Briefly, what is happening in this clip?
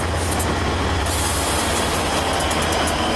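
Union Pacific diesel-electric locomotives rolling past at close range, their engines running with a steady low rumble.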